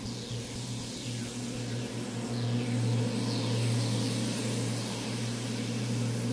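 Looping audio clip run through reverb, delay and a grain delay with spray and feedback turned up in Ableton Live, giving a dense, hissy pad over a steady low drone, with short downward swoops about once a second; it sounds like a bunch of buzzing bees. It gets a little louder about two and a half seconds in.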